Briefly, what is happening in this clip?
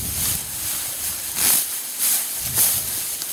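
Dry grass and weeds rustling and tearing as they are pulled by gloved hands while clearing a drainage ditch, in a string of irregular rustles.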